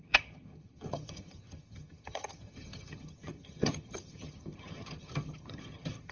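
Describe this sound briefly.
Irregular clicks, taps and rubbing as a speedometer cable and its rubber grommet are worked by hand through the firewall hole.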